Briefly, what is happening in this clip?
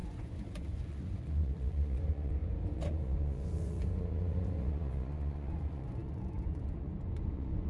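A motor vehicle's engine running, a continuous low rumble whose pitch shifts up and down now and then.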